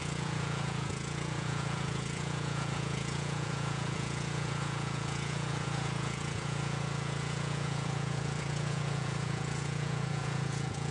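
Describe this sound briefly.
Makita portable generator's small engine running.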